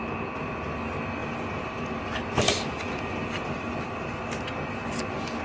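Chinese diesel air heater running with a steady fan hum, kind of noisy. A few faint clicks sound over the hum, and a single short knock comes a little under two and a half seconds in.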